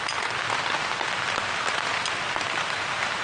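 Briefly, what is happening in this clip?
Small campfire of feather sticks crackling and popping as it catches and burns, over a steady hiss.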